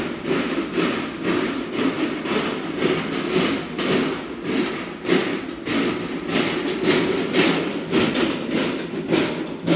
Sound effects > Objects / House appliances
OBJWhled-Samsung Galaxy Smartphone, CU Big Cart By 01 Nicholas Judy TDC
A big cart passing by. Recorded at Lowe's.
pass-by, big, Phone-recording, cart